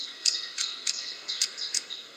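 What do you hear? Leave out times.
Great spotted woodpecker nestling calling from its nest hole.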